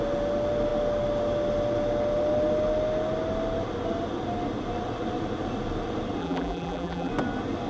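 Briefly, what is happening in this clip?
Steady rush of airflow in a glider cockpit.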